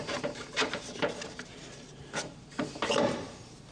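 Hard plastic 3D-printed PLA parts rubbing and knocking together as an insert is forced down to key into its neighbouring piece and does not yet seat. There is a series of light clicks and knocks with scraping between them, the loudest knock about three seconds in.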